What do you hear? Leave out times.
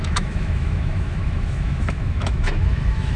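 Car moving along a street: steady engine and road noise with a low rumble.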